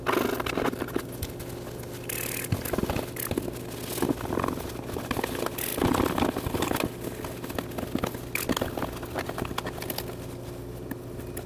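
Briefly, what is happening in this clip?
Hands working on a home sewing machine: scattered small clicks, taps, scrapes and rustles of handling parts.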